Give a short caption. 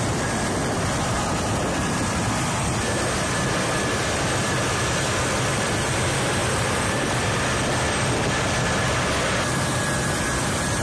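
Steady rush of a military cargo jet's turbines running on the flight line.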